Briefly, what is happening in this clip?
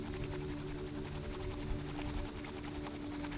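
A steady, high-pitched insect chorus, with the soft rubbing of hands working crushed coastal wattle leaves and water into a lather.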